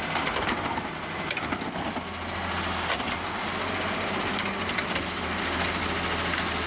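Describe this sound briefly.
Garbage truck with a Heil Curotto Can body running steadily, with scattered clanks and clicks and a couple of brief high squeals.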